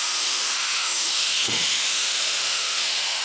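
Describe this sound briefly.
Angle grinder with a flap disc sanding a pine block.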